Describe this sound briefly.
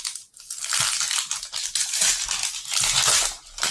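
Foil wrapper of a 2019 Bowman Chrome baseball card pack crinkling and being torn open by hand.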